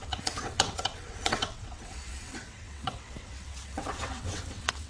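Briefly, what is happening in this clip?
Scattered light metallic clicks and ticks as a small ASP four-stroke model engine is turned over by hand to check its freshly set valve clearances, over a steady low hum.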